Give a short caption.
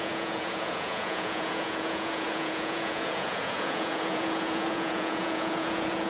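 150 kW generator set running steadily, with a constant engine drone and a steady hum.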